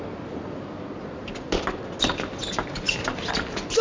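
Table tennis rally: the plastic ball clicking sharply off rubber-faced rackets and the table in quick succession, starting about halfway through after a quiet serve set-up.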